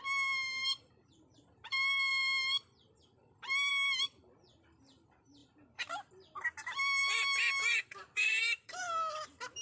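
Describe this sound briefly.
Blue-naped parrot and racket-tailed parrot calling together.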